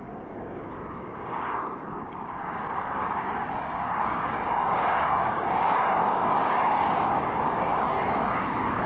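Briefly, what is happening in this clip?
Jet noise from a General Dynamics F-16AM Fighting Falcon's Pratt & Whitney F100 turbofan during a display flight.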